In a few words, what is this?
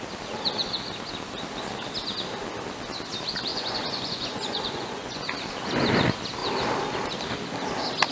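animal calls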